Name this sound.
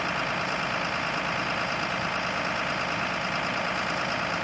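diesel engine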